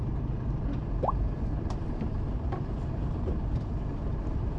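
Steady low rumble of a fishing boat's engine running, with a short rising squeak about a second in and a few faint clicks.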